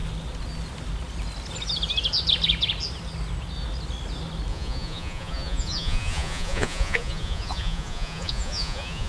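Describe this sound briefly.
Small songbirds singing in repeated trilled phrases with scattered short chirps, over a steady low rumble, with a couple of sharp clicks.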